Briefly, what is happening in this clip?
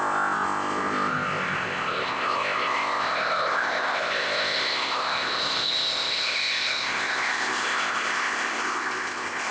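Emirates Boeing 777-300ER's GE90 jet engines, a steady loud roar as the airliner passes low on final approach, touches down and rolls out along the runway.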